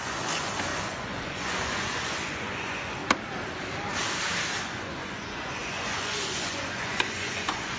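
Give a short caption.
Hissing, rustling noise of a projector's plastic casing being handled and slid over a foam sheet. The noise comes and goes in stretches, and a handful of sharp clicks and taps from the casing are heard.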